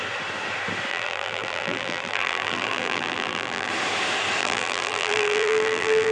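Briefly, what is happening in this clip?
Jet engines of a twin-engine widebody airliner (Turkish Airlines Airbus A330) running over a steady rush of engine noise.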